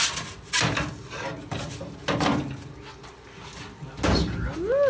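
Stainless steel hood and fittings of a Hasty-Bake charcoal oven being handled: a series of knocks and clanks, the loudest about four seconds in as the hood is lifted, followed by a short squeak that rises and falls in pitch.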